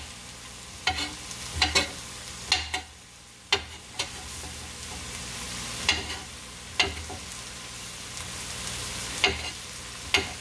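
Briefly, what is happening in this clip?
Chef's knife slicing a patola (ribbed luffa squash) into thin rounds on a cutting board.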